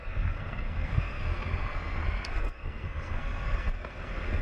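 Sport motorcycle's engine pulling away, its pitch rising about a second in and then holding steady, under heavy wind rumble on the microphone.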